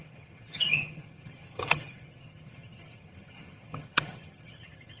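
A few sharp snips as hand cutters bite into the wood of a bonsai trunk, trimming a saw cut smooth; the loudest comes just after four seconds in. A bird gives one short, falling chirp about a second in.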